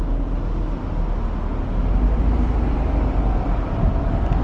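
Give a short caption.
Steady outdoor background rumble: wind buffeting the microphone, mixed with the wash of road traffic.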